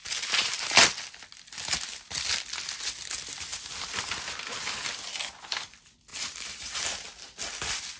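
A shipping package being opened by hand: irregular crinkling, rustling and tearing of its wrapping, with the loudest crackle about a second in.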